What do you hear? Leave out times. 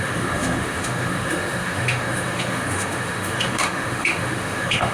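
Bakwan (vegetable fritter) batter deep-frying in hot oil in a steel wok: a steady sizzle with scattered sharp pops.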